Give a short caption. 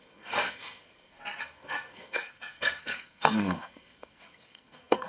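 A man eating soup.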